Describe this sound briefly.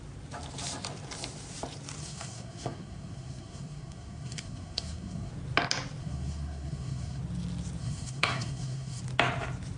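Gloved hands handling a gaming mouse's braided USB cable and plug on a wooden desk: scattered sharp clicks and taps with soft rustling, over a steady low hum.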